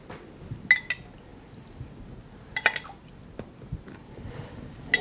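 A metal spoon clinking lightly against a ceramic dish and cup while espresso is spooned over ladyfingers: a few short, ringing clinks, two close together about a second in and a pair near three seconds, with quiet between.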